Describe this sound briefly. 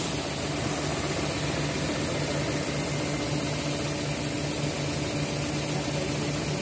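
Maxi roll paper rewinding machine starting up in a paper mill.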